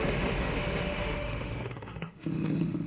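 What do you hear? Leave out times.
Lion roaring.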